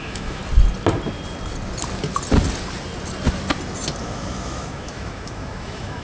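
A few soft knocks and light metallic clinks in a quiet room, the loudest about half a second in and just under two and a half seconds in: a stainless-steel plate being handled as someone sits down on a wooden sofa.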